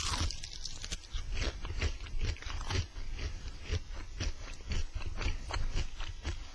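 A person biting into a strip of crisp deep-fried bacon with a sharp crunch at the start, then chewing it with repeated crunching, close to a headset microphone.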